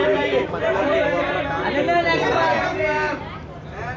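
Several people talking over one another in overlapping chatter, dying down about three and a half seconds in.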